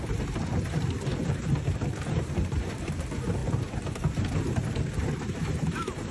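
Hail and heavy rain pelting parked cars and pavement: a dense, steady clatter of countless small impacts over a loud rushing downpour.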